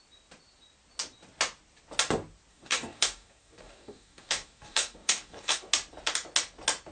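A run of sharp clicks and light knocks from hand work on the kayak's plastic fittings. The clicks are irregular at first and come about three a second from about halfway through.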